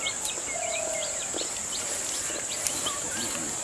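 Birds chirping in quick, short calls over a steady high-pitched insect drone, with one longer held whistle-like note about a second in.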